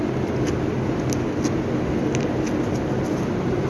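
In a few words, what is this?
slime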